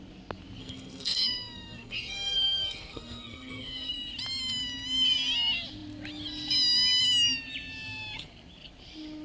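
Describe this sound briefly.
Kittens meowing over and over, a long run of high-pitched calls, many of them rising and falling in pitch.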